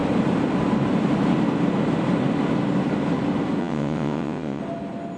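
New York City subway train running along the track, heard from inside the car as a steady rumble of wheels on rail. It fades out over the last second or so.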